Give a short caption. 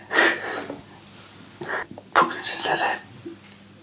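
Only speech: a man talking softly in short phrases with pauses between them.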